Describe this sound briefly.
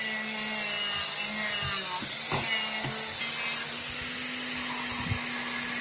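Electric angle grinder running with an abrasive disc, grinding rust and old paint off metal parts. A steady motor whine runs throughout.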